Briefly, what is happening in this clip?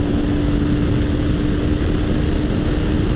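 Honda CBR250R's single-cylinder engine running at a steady cruise on the road, under loud, steady wind rush on the microphone.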